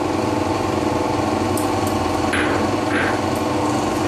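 A steady machine hum with several held tones runs throughout. Two short splashy rushes, about two and a half and three seconds in, come from water being poured from a small glass bowl into a steel tiffin box holding mustard paste and spices.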